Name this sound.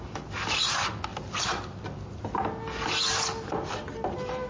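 hand plane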